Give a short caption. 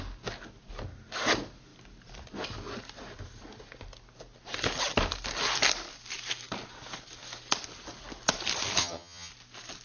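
Plastic shrink wrap being torn and peeled off a cardboard box, crinkling in irregular bursts, with rubbing and light knocks from the box being turned in the hands.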